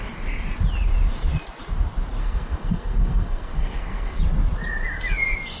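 Outdoor ambience: a low, uneven rumble with a few short, faint bird chirps, the clearest about four and a half seconds in.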